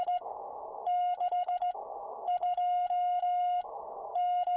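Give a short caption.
Morse code keyed on a sideswiper (cootie) key, heard as the Icom transceiver's sidetone: a clean, steady beep switching on and off in groups, with receiver hiss in the gaps.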